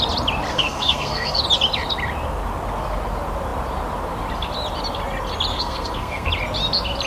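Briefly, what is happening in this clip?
Garden songbirds singing and chirping in quick clusters of short notes, with brief lulls, over a steady low background rumble.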